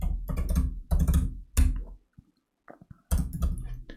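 Typing on a computer keyboard: quick runs of keystrokes for about two seconds, a pause of about a second, then one more short run.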